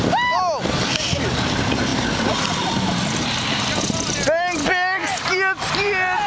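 Snowmobile engine running, with one high howl under a second in. From about four and a half seconds a team of sled huskies breaks into many short, overlapping high yelps and howls, each rising and falling in pitch.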